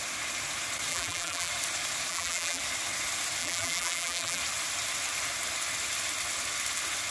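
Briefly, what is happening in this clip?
Halwa sizzling and bubbling steadily in a hot aluminium karahi while it is stirred with a spatula, with a couple of brief clicks.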